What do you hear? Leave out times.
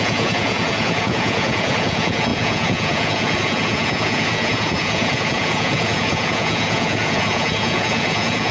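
Band sawmill cutting lengthwise through an old trembesi (rain tree) log: a steady machine drone with a high, even whine from the blade running through the wood.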